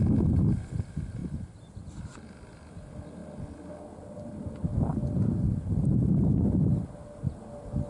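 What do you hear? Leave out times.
Wind gusting over the microphone.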